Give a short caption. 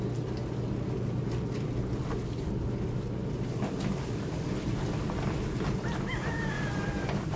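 A machine running steadily with a low hum under a constant crackling hiss.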